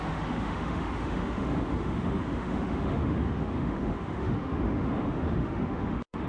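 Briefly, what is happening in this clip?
Steady road and traffic rumble from a car driving through city streets.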